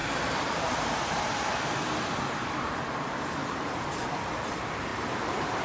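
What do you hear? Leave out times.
Steady distant road traffic noise, an even wash of sound with no distinct events.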